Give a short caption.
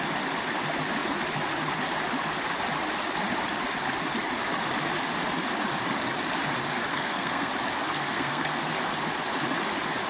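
Fast, shallow stream rushing steadily over rocks.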